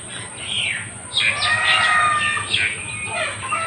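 Birds chirping and calling, with a louder run of overlapping calls starting about one and a half seconds in.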